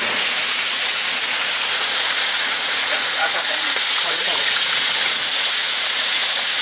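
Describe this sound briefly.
Whole fish deep-frying in hot oil in a large karahi: a loud, steady sizzle.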